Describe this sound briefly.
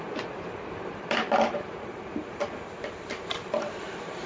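Cardboard earbud packaging being handled.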